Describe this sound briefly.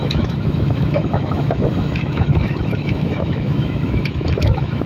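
Honda motorcycle engine running steadily as the bike rides along, with wind buffeting the microphone.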